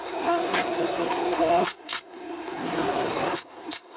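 Power drill driving screws into the cabinet's plywood backing panel: the motor runs in two spurts, each growing louder as the screw goes in and stopping short, the first about two seconds in and the second just before the end, with a click as each one stops.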